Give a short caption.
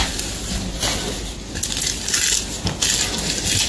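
Bubble-wrap packaging being unwrapped by hand: faint, irregular crinkling and rustling.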